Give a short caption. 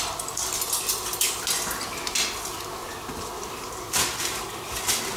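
The metal hoops of a collapsible fishing keepnet clinking and knocking as the net is lifted out of the pool and its rings are gathered up. The sound is a string of scattered sharp clicks.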